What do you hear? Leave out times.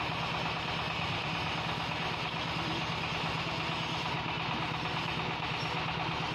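Diesel engine running steadily with an even beat, driving a clay brick extruder press as clay is fed through it.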